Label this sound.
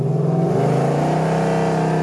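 truck engine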